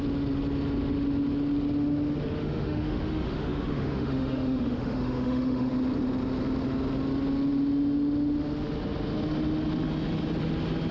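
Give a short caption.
Racing kart engine at high revs on track.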